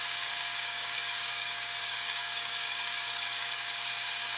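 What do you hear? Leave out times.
Sieg X2 mini milling machine running with an end mill cutting a small metal part, a high machine whine.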